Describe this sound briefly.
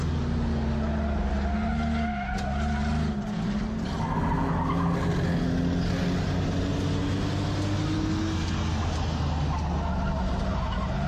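Six-cylinder enduro race car engine heard from inside the cabin, running hard under racing load, its revs rising and falling through corners and straights.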